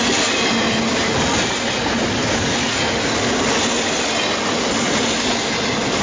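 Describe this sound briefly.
Double-stack intermodal freight train's well cars rolling past: a loud, steady rumble of steel wheels on rail.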